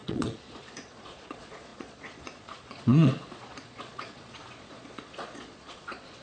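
A man chewing a mouthful of sandwich, with soft wet mouth clicks and ticks throughout. There is a short breath under half a second in, and a brief hummed 'mm' about three seconds in, which is the loudest sound.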